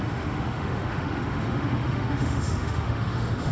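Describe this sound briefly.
The diesel engine of a 2005 American LaFrance Eagle tower ladder fire truck, running with a steady low rumble as the rig pulls out of the station bay.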